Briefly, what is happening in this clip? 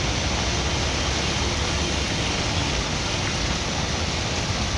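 City road traffic on rain-soaked, waterlogged streets: vehicle engines and tyres running through water make a steady noise.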